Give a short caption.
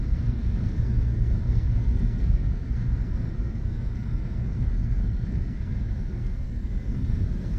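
Ford F-150 pickup driving along a dirt road, heard from inside the cab: a steady low rumble of engine and tyres.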